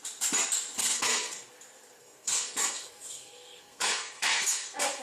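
Mini scooter clacking and knocking on a hard floor as someone tries to ride it: irregular sharp clacks, often two or three close together, with short pauses between.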